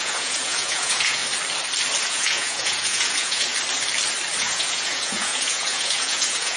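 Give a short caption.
Steady rain falling: an even hiss with scattered sharper drop ticks.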